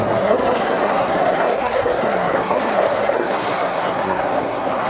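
Electric ice-racing car sliding sideways through a corner at speed, its tyres spraying snow and ice in a loud, steady rushing hiss.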